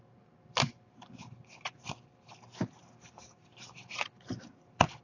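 Baseball trading cards being handled and flipped through: faint scattered clicks and rustles of card stock, with sharper snaps about half a second in and near the end.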